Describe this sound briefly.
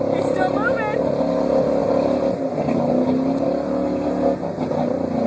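Chevy Blazer engine revving in repeated rising surges as it labours through deep, sticky creek mud and water.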